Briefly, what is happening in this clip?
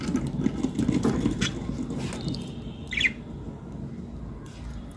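Budgerigar in a cage giving a few short, separate chirps, with light rustling, scratching and taps as it moves about the perch and picks at leafy greens.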